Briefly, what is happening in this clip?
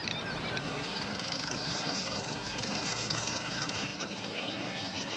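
Garganey drake calling: a dry, crackling rattle like a half-empty matchbox being shaken, repeated in quick runs.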